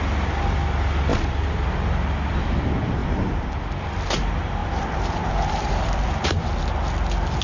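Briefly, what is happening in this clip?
Semi-truck diesel engine idling with a steady low rumble.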